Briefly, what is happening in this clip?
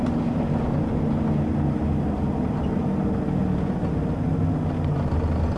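Inside a Scania L94UB city bus with a ZF automatic gearbox: the diesel engine pulls away.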